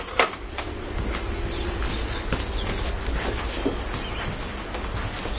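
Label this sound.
cicadas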